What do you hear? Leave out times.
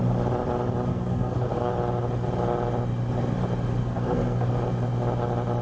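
Cessna 182 Skylane's piston engine and propeller at full takeoff power just after rotation, a steady drone with a strong low hum, heard inside the cockpit.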